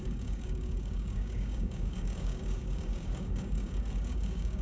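AnsaldoBreda driverless metro train running through a tunnel, heard from inside the front car: a loud, steady low rumble of wheels on rail with running noise.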